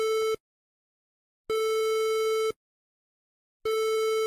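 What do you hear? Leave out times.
Emergency-alert broadcast alarm tone.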